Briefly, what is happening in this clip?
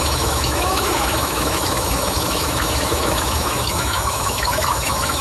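Kitchen tap running steadily into the sink while dishes are washed, with a few faint clicks of dishes.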